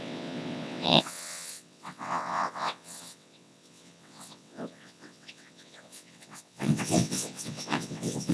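A dog's sounds, then a busy run of quick clicks and knocks over the last two or three seconds.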